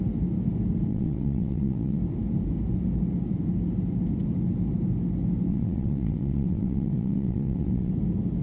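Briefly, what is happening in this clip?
Steady cabin noise of a narrow-body jet airliner descending to land: engine and airflow rumble with a constant low hum, unchanging throughout.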